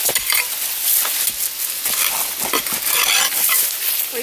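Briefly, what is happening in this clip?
Shovel and mattock digging around a buried rock, scraping and chopping through soil and dry leaves. A busy, irregular run of crunches and scrapes with sharp clinks.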